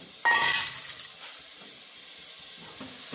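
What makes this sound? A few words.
frying pan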